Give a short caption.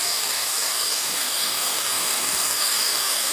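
Steady whine and hiss of a power tool spinning a buffing pad, polishing a plastic headlight lens with toothpaste as the compound.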